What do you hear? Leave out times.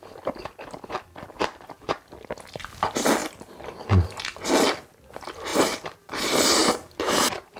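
Close-miked eating: long slurps of black bean noodles, with chewing and crunchy bites of radish kimchi, coming in irregular loud bursts.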